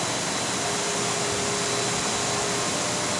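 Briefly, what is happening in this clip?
Steady rush of air and motor hum from running condenser fans on a rooftop refrigeration condenser bank, with a faint steady high whine.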